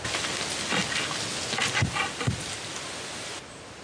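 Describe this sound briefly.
Dirt being tamped down around a wooden fence post.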